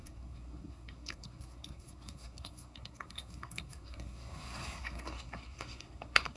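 A cat chewing small crunchy Churu Bits treats taken one at a time from fingers: faint, quick crunching clicks, with a couple of louder crunches about six and a half seconds in.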